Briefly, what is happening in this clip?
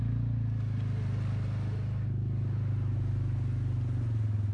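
ATV engine running steadily as it is ridden over a rough, rocky trail.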